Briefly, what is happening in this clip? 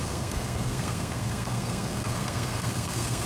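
Wilesco D366 live-steam model traction engine, heated by a gas burner, ticking over slowly: a steady hiss with light, quick ticks from the running engine.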